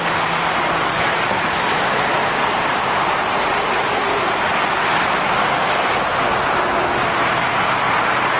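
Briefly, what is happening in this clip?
Steady roar of dual-carriageway traffic, the tyre and engine noise of cars and lorries passing.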